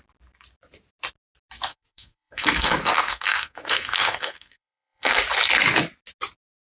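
Small clear plastic bag crinkling in the hands as small heatsinks are handled and taken out of it, in two rustling stretches of a second or two each, with a few light clicks and taps between.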